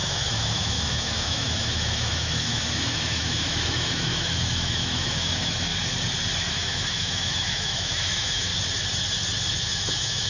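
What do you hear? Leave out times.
Steady chorus of insects: a continuous high, even buzz that never breaks, over a low steady rumble.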